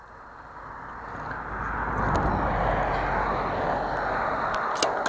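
Road vehicle passing: a rushing noise with a low rumble that swells about one and a half seconds in and holds, with a few sharp clicks near the end.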